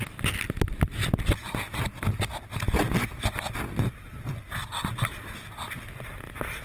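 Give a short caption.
Skis running on snow with wind on a body-worn camera's microphone.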